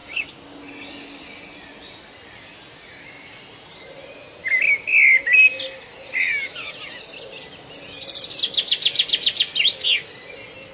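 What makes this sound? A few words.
bird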